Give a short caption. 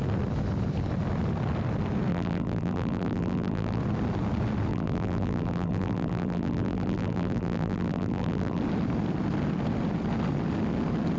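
A 2019 Suzuki GSX-R750's inline-four engine running while the bike is ridden, at a fairly steady pace.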